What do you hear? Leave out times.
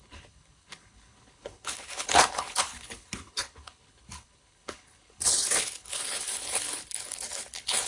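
Food packaging crinkling and tearing in hand as a meal is unwrapped.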